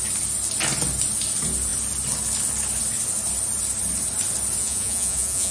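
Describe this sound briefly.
Shower water running steadily, an even spray hissing onto the floor, with a few faint knocks from the puppy and hands.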